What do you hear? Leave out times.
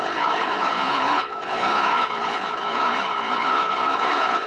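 Off-road dirt bike engine pulling under load up a loose, rocky track, with stones knocking and clattering under the tyres.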